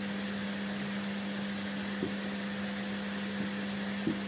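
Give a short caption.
Canister vacuum cleaner running steadily with its nozzle resting on the rug, an even motor drone with a steady hum, and a few light knocks over it.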